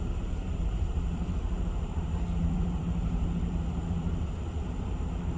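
A steady low rumble with a constant hum, unchanging throughout and with no distinct events.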